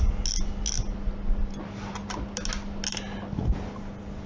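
Hex key turning the spring-loaded idler tension screws on a Prusa i3 MK3 extruder, making a run of short, high, scratchy squeaks in two spells as the screws are tightened to set the idler tension.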